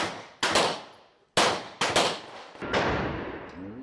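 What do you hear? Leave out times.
Rapid pistol fire on a practical-shooting course.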